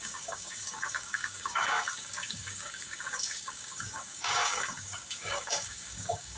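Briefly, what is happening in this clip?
Saucepan of water simmering on a gas stove with a steady hiss, under scattered clinks and scrapes of a metal utensil against a wok.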